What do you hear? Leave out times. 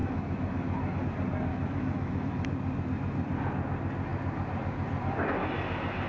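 Steady low drone of the car ferry's engines and machinery running while the ship lies moored at the quay with its stern ramp down.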